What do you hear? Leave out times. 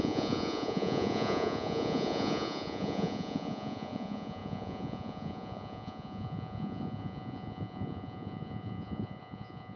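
A regional stopping train runs over the level crossing.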